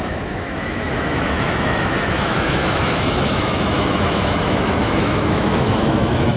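A formation of T-50B supersonic jets, each with a single F404 turbofan, passes overhead. The jet noise grows louder through the pass, and a faint whine drops in pitch from about one to three and a half seconds in.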